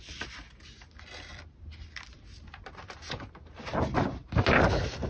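Paper rustling and being peeled off an inked linocut block, the tacky ink giving a crackly, tearing sound, loudest and longest about three and a half to four and a half seconds in.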